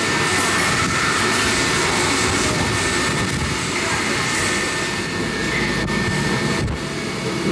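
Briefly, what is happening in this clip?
Steady din of a busy hawker centre at mealtime: many overlapping voices and kitchen and ventilation noise blending into one continuous wash of sound, with a thin steady high whine through most of it.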